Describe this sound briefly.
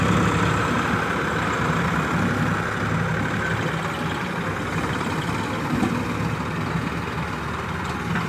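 Diesel engines of a JCB 3DX backhoe loader and a farm tractor running steadily together.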